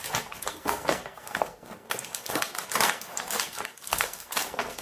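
Clear plastic packaging crinkling and crackling in irregular bursts as it is handled and peeled off: the shrink-wrap around a plaster excavation block and a thin plastic tray.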